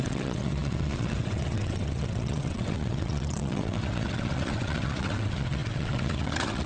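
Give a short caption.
Harley-Davidson motorcycles riding slowly past one after another, their V-twin engines running loud and steady at low revs.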